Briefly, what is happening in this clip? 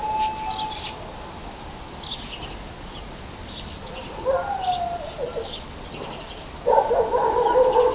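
Peacock butterfly (Aglais io) flicking its wings open and shut, making a scattered series of faint, dry, high clicks, the clicking this species gives as it flashes its wings.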